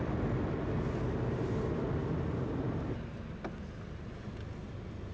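A road vehicle running on the move, steady engine and road noise with a low hum, dropping to a lower level about two and a half seconds in, with a couple of light clicks near the end.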